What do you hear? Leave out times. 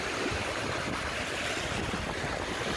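Ocean surf breaking on a beach.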